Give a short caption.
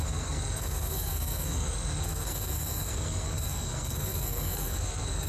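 Insects trilling in a high, pulsing chorus, with two steady high whines and a strong steady low rumble underneath: outdoor ambience of an operating gas processing plant.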